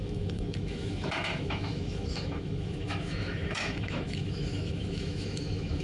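Kitchen handling at a counter: a few clinks and clatters of pots, dishes and utensils, the sharpest about four seconds in, over a steady low hum.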